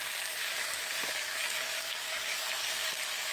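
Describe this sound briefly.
Cumberland sausages frying in a non-stick pan on a portable gas stove, crackling with scattered pops.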